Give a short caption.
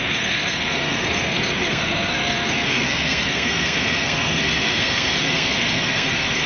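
A/M32A-60 gas turbine ground power cart running.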